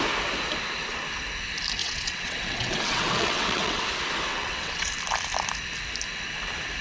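Portable butane gas stove burning steadily under a pot of fish soup coming to the boil: an even rushing hiss, with a few faint knocks of a ladle against the pot about one and a half and four and a half seconds in.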